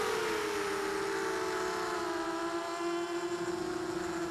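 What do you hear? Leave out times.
Brushless motors and propellers of a 6-inch 4S FPV quadcopter whining in flight, recorded by the onboard camera.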